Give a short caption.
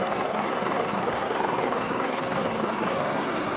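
Steady rushing noise of aircraft engines running on a carrier flight deck.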